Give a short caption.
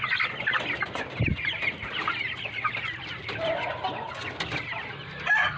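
A flock of broiler chickens peeping continuously in many short, overlapping falling chirps.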